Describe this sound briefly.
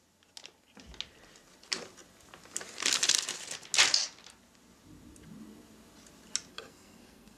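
Metallized anti-static bag crinkling and rustling as a motherboard is slid out of it.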